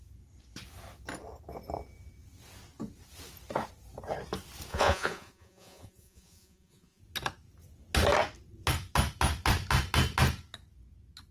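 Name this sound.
tapping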